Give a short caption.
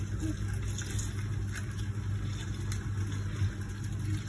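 A lemon half squeezed by hand over raw catfish pieces in a plastic basin, giving faint wet squishing and dripping.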